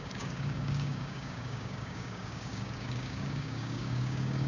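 A motor vehicle engine running close by: a steady low hum that grows louder toward the end.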